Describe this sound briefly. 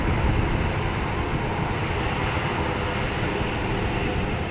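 Steady hiss of heavy rain mixed with the jet engines of a Boeing 737-800 rolling along a wet runway.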